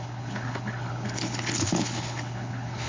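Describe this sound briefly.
Soft rustling and faint crackle of a rabbit nest of straw and pulled fur being handled, with a few small clicks.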